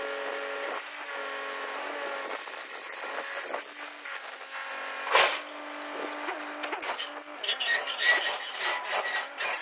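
Tipping hoist of a 1987 Mitsubishi Fuso truck raising the tray with a steady whine. A sharp bang about five and a half seconds in, then repeated loud metal clanks and scraping as the steel stock crate slides off the tipped tray.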